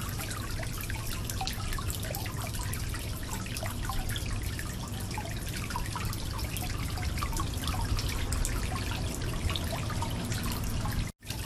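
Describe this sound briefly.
Water dripping from a faulty tap that does not shut off fully into a concrete sink below: irregular small drip ticks over a low steady rumble.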